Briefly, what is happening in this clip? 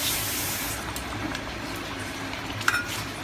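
Metal ladle stirring a pot of simmering oxtail stew, liquid sloshing.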